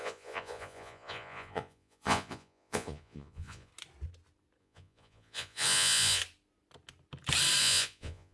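Power drill running in two short bursts of under a second each, amid clicks and knocks of small metal parts being handled.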